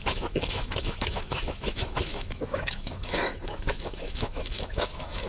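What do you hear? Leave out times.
Close-miked eating of spicy noodles and sausage: wet chewing and mouth clicks throughout.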